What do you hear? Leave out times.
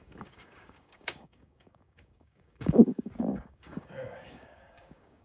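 Footsteps and scattered knocks and thuds of someone walking through a house and down to a basement, with rubbing and handling noise on a handheld camera's microphone.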